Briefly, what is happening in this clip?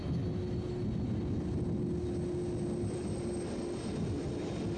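An airliner's engines running loud and steady as it passes close.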